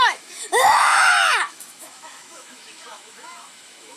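A girl's high-pitched scream, held for about a second and coming just after a short cry, then quiet with faint murmurs.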